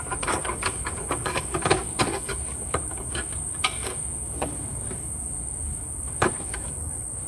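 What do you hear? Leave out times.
Steady high-pitched drone of insects, with scattered sharp clicks and knocks of hand tools doing up two 10 mm bolts under the car.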